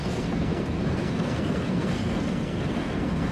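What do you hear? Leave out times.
Trains rolling through a rail yard: a steady rumble of steel wheels on rail with high, drawn-out wheel squeals.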